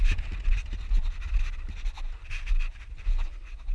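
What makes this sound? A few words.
motorcycle wind noise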